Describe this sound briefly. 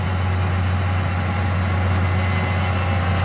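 Crawler bulldozer's diesel engine running loud and steady under load.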